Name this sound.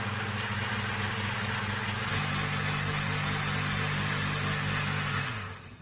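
blender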